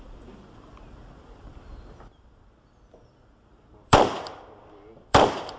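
Two 9 mm pistol shots about a second apart, each a sharp crack with a short decaying tail.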